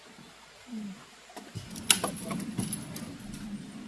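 Light metallic clinking and clatter of camping gear being handled, with a few sharp clicks in the second half.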